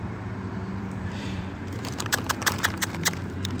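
Dry leaves crackling underfoot in an irregular string of sharp clicks from about halfway in, over a steady low hum.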